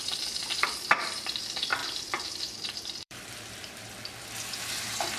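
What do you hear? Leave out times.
Floured lamb shanks frying in hot oil in a pan.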